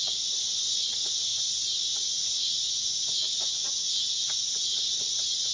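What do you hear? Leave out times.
Steady, loud high-pitched chorus of insects, unbroken throughout. A few faint short animal sounds from the farmyard come through it now and then.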